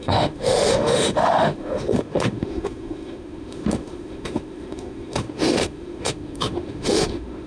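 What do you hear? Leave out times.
A person chewing and biting crunchy food close to the microphone.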